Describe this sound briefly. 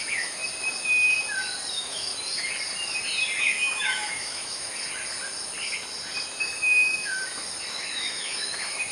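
Steady high-pitched drone of insects.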